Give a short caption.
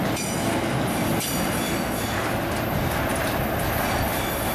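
Freight train wagons, container flatcars and boxcars, rolling past close by: a steady loud rumble of steel wheels on rail, with a high-pitched wheel squeal running over it and a few knocks from the wheels and couplers.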